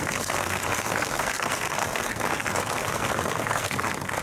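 A crowd applauding: many hands clapping together at an even level.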